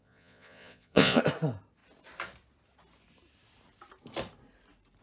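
A person coughs once, about a second in, followed by a few quieter short knocks and rustles.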